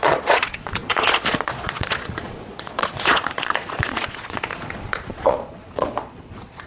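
A young kitten chewing dry kibble from a plastic bowl: quick crisp crunching clicks, densest in the first four seconds and sparser after.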